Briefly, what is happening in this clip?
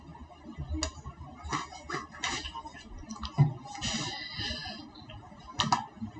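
Scattered clicks and taps of a laptop keyboard and mouse being worked.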